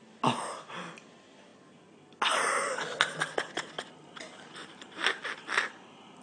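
A person coughing and gagging on a mouthful of raw egg. There is a short cough under half a second in, a louder splutter about two seconds in, then a run of short coughs and choking noises.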